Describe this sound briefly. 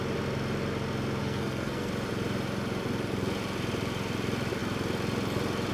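Briggs & Stratton P3000 inverter generator's small single-cylinder engine running steadily just after a recoil pull-start, an even and very quiet hum.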